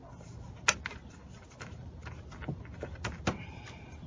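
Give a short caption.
A few sharp clicks and knocks from hand work on the vehicle.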